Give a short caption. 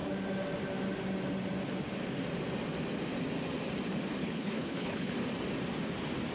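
A long freight train hauled by an ET22 electric locomotive rolls past with open wagons loaded with scrap.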